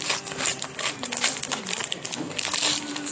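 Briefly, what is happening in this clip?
A World Cup sticker packet torn open and its wrapper crinkled by hand, a quick run of sharp crackles.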